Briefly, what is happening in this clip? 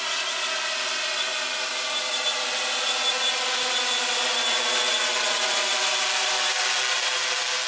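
Quadcopter's electric motors and propellers buzzing with many steady overtones, drifting slightly in pitch and growing steadily louder as it flies back toward the microphone. The motor sound carries a chirping that the pilot puts down to PID gains set too high.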